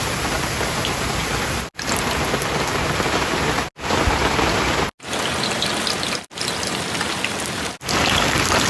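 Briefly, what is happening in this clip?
Thin cassava wafer deep-frying in a pot of hot oil: a dense, steady crackling sizzle of bubbling oil, briefly broken off several times.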